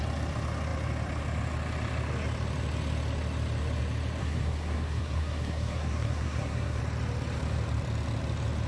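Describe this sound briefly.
A large engine running steadily at a constant speed, a deep even hum that doesn't change in pitch or loudness.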